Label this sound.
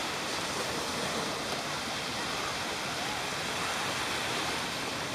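ocean waves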